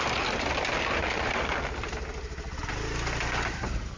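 Small motor scooter engine running as the scooter is ridden off, its low note briefly louder about three seconds in.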